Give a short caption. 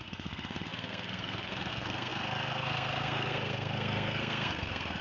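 Riding lawn mower's small engine running as the mower is driven, with a rapid, rattling firing beat.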